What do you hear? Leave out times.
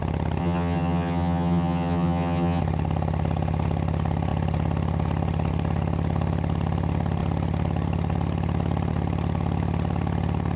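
2006 Harley-Davidson Road King Classic's Twin Cam 88 V-twin running steadily at cruising speed through aftermarket Cycle Shack exhaust pipes, heard from the rider's helmet.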